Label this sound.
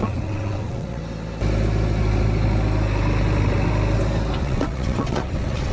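tractor engine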